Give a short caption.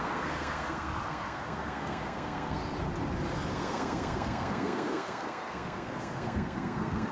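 Road traffic going by: a steady rush of tyre and engine noise.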